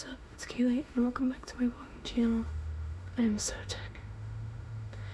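A teenage girl whispering softly to the camera, in short phrases. A low steady hum comes in about halfway through.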